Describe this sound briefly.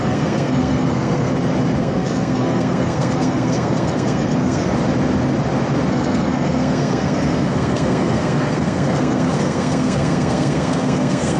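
Cabin noise inside an Embraer ERJ-145 regional jet climbing after takeoff: a steady rush of air and rear-mounted turbofan engine noise with a low hum.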